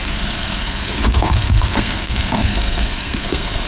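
Typing on a computer keyboard: faint, irregular key clicks with a few louder taps.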